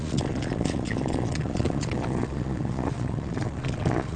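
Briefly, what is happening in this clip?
Cats purring steadily while kittens suckle at a white male cat's belly and he licks them, with many small clicks from the suckling and licking over the purr.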